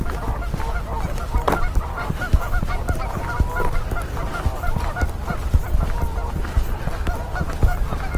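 A flock of geese honking, many short calls overlapping, with close footsteps underneath.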